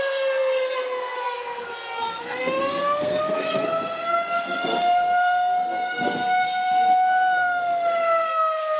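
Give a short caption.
Federal Signal 2001-SRNB rotating electromechanical siren sounding the attack signal. It is a wail that climbs quickly, holds.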